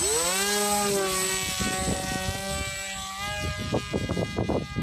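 Electric motor of a TekSumo flying wing throttling up for a hand launch: a whine that rises sharply in pitch in the first second, then holds steady as the plane flies away. Wind buffets the microphone throughout, with a few sharp knocks in the second half.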